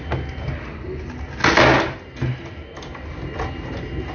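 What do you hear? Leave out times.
Hard plastic cover panel of a Veteran Sherman electric unicycle being pried loose by hand: scattered small clicks and creaks of the plastic.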